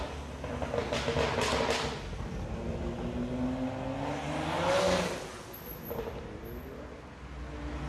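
Sports car engines accelerating hard. One engine climbs steadily in pitch to its loudest about five seconds in, then fades away.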